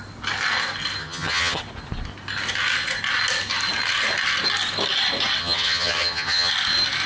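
Battery-powered plastic toy ball rattling with a steady mechanical clatter as it rolls over a tiled floor, with small plastic clicks.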